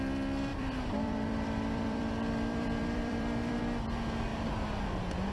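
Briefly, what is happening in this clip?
Ariel Atom's engine under hard track driving, heard from on board.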